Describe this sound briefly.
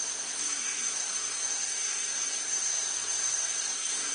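Fadal CNC vertical mill's spindle running an end mill through a black plastic handle blank, a steady machining whine with a hiss of cutting on the finishing pass.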